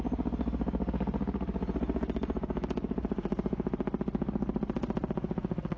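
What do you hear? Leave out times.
A low-flying firefighting aircraft's engine drone swells as it passes overhead.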